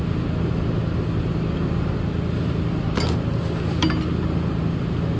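Two light metallic clinks of a hand tool against the injector hold-down, about three and three and a half seconds in, the second ringing briefly, over a steady low hum.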